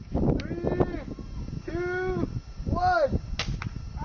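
A pump-up air gun fires once near the end, a sharp crack followed closely by a second click.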